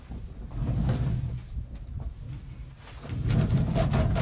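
A man grunting and straining in two long bouts as he heaves a heavy sycamore log round across a pickup's tailgate, with the wood scraping and knocking against the bed liner near the end.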